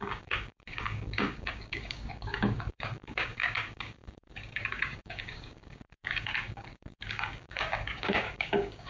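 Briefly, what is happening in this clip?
Hard plastic parts of a chest-strap phone-holder mount being handled and fitted together: irregular small clicks, taps and scrapes.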